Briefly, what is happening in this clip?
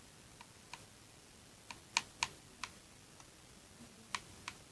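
Sharp plastic clicks of remote-control buttons being pressed to seek through a streaming episode: scattered single presses.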